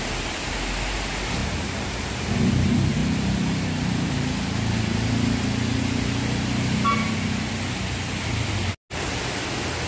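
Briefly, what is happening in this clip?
Ravana Falls pouring down its rock cascade: a steady rushing noise of falling water.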